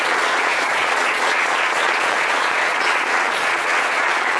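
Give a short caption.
A church congregation applauding steadily, acclaiming the Gospel just proclaimed.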